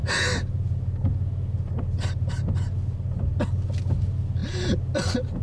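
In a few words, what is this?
breathing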